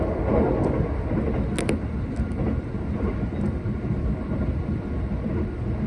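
Running noise of a JR East E257 series 2000 limited-express train heard from inside the passenger car: a steady low rumble of wheels on rail, with a pair of sharp clicks about one and a half seconds in.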